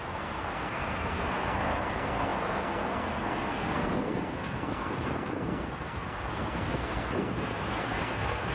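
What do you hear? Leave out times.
Freight train of autorack cars rolling past, a loud steady noise of wheels on rail.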